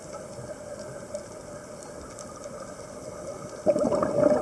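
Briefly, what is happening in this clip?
Scuba diver breathing through a regulator underwater.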